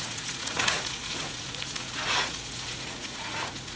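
Vegetable fried rice sizzling in a hot nonstick skillet as it is stirred and turned with a slotted spatula. There is a steady sizzle with two louder swells, about a second in and a little past halfway.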